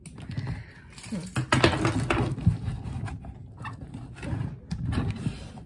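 Packing tape being pulled and torn off a cardboard shipping box, with one loud crackling rip about one and a half seconds in, amid scratching and scraping on the cardboard.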